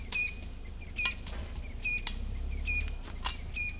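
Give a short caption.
An open safari vehicle grinding slowly through dense bush: a steady low engine rumble under repeated sharp cracks and scrapes of branches snapping against the vehicle.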